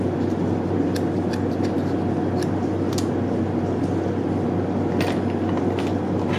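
Small metallic clicks and scrapes of a thin design-knife blade prying up the tabs of a tinplate toy train body, about ten irregular ticks over a steady low hum.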